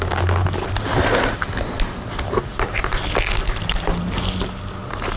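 Fabric-covered foam cheek pads and inner liner of a motorcycle helmet rustling and scraping against the shell as they are worked loose by hand, with scattered small clicks and knocks, a cluster of them about three and a half seconds in.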